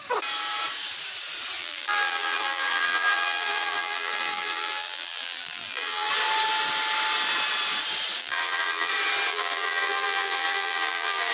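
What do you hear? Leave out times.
Handheld electric power tools working hardwood.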